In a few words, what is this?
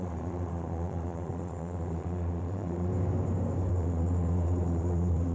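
insects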